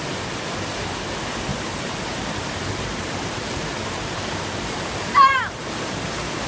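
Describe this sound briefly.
Creek water pouring steadily over a low concrete weir and down a small foaming cascade.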